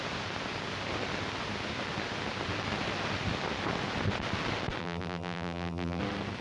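Steady hiss and crackle of an old newsreel film soundtrack, with a few sharp pops about three to four and a half seconds in. Faint steady tones come in near the end.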